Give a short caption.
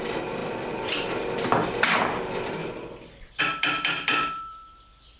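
Bench drill press motor running steadily, with occasional sharp metal knocks.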